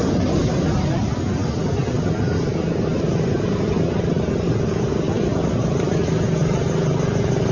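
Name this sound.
vehicle engine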